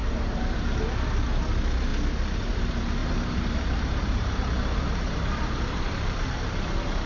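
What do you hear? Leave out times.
Busy city street ambience: a crowd of passers-by talking, with a steady low rumble of traffic.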